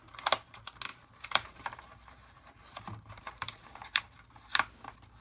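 Cardstock being bent and rubbed by fingers as the scalloped paper edges are curled up: about ten sharp, irregularly spaced crackles and ticks.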